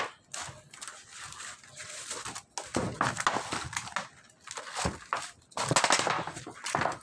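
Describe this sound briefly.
Irregular rustling, scraping and knocking of someone moving about on a corrugated metal roof among breadnut branches, dry leaves and fallen fruits, some knocks loud and sharp.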